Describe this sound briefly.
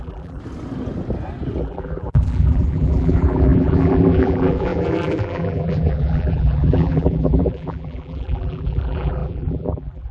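Republic P-47 Thunderbolt's Pratt & Whitney R-2800 radial piston engine running as the fighter taxis past close by, its propeller note sweeping in pitch as it goes by. After a few abrupt cuts and a quieter stretch.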